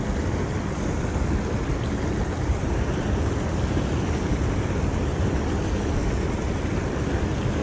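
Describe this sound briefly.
Steady low rumbling of wind buffeting the camera microphone outdoors, with no distinct events.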